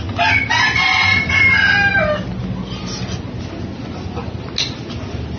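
A rooster crowing once, a call of about two seconds that drops off at the end. A single sharp click follows about four and a half seconds in.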